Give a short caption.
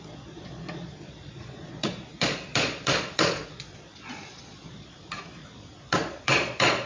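Hand hammer striking a red-hot forged knot of quarter-inch round steel rod held loosely in a vise, driving the rod to squeeze the slack out of the knot.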